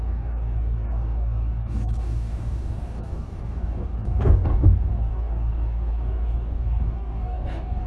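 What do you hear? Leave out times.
Inside a Hankyu 8000 series car standing at the platform.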